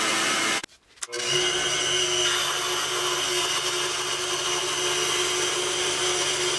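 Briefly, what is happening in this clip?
Scroll saw running and cutting through plywood, a steady machine buzz with a hum.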